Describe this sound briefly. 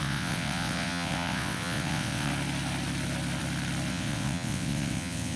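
Embraer EMB-720D Minuano (Piper PA-32 Cherokee Six) taxiing on grass, heard from outside: a steady drone of its six-cylinder piston engine and propeller.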